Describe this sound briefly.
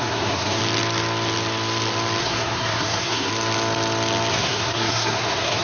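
Petrol brush cutter with a nylon line head running steadily as it cuts through long grass.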